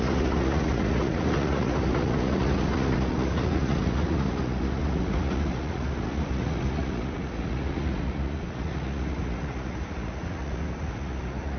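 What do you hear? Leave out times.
R62A subway train running past on the elevated steel structure.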